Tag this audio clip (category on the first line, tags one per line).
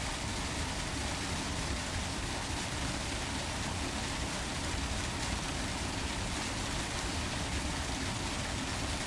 Sound effects > Natural elements and explosions
water
urbain
FR-AV2
France
Early
NT5
Early-morning
Tarn
Tascam
Mono
Albi
81000
Outdoor
Single-mic-mono
2025
Rode
City
handheld
waterfall
Saturday
WS8
Occitanie
hand-held
Wind-cover
morning